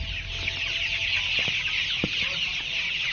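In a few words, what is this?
chickens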